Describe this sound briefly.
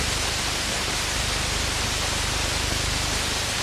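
Steady hiss of an old film soundtrack, with a low rumble underneath that swells and fades in stretches.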